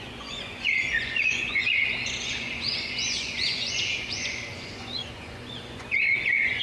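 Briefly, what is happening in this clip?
Australian magpies calling.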